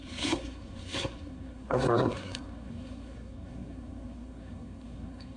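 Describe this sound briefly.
Kitchen knife chopping spinach on a wooden cutting board: two short knife strikes.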